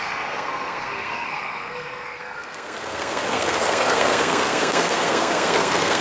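Steady rain, quieter at first, swelling about two and a half seconds in to a fuller hiss with a few sharper drop hits.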